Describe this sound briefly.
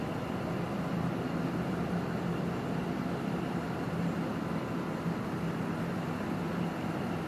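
Diesel machinery running steadily in a tugboat's engine room: a dense, even drone with a steady low hum.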